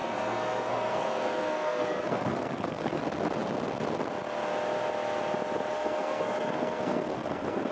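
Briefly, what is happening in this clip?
Jet boat's engine running steadily at speed under way, its drone shifting slightly in pitch now and then, over a constant rushing noise.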